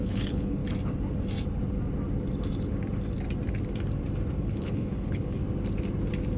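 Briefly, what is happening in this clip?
Passenger train in motion heard from inside the carriage: a steady low rumble with a faint constant hum, and scattered short clicks and rattles.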